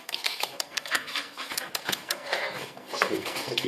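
Puppies playing and mouthing each other on a blanket: fast, irregular clicking with rustling in between.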